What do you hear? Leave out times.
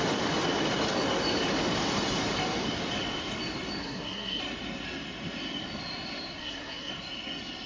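Freight train of bogie coal hopper wagons rolling past, wheels rumbling over the rails with a steady high squeal.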